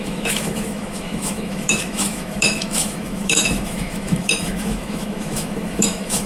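Wheat-flour dough being kneaded by hand in a glass bowl: irregular light clinks and knocks of the glass, roughly one a second, some in quick pairs.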